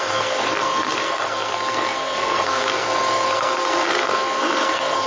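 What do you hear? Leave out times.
Electric hand mixer running at a steady speed, its motor giving a constant whine while the beaters whip ghee and cold water into a white, creamy froth.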